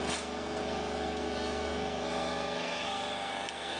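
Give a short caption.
Hydraulic brick press forming refractory fire bricks.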